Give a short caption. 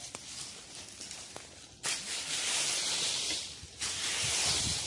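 Dry leaf litter crunching and rustling as it is disturbed.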